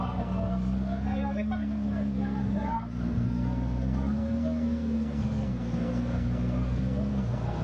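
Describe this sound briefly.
McLaren P1's twin-turbo V8 running at low revs as the car creeps forward at walking pace, its pitch stepping up and down slightly a few times. Crowd voices chatter over it.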